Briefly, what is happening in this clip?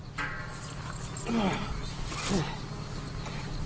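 Flies buzzing close to the microphone: a steady low drone.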